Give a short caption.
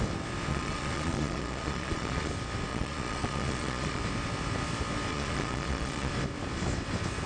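Honda Transalp 750's parallel-twin engine running at motorway speed, with wind rushing over the microphone and road noise.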